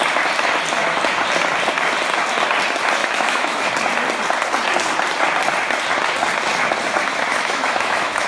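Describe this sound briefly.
Audience applauding, a dense and steady clapping that runs without a break.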